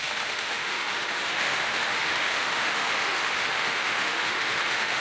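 A large concert-hall audience starts applauding suddenly and keeps up a steady, dense clapping.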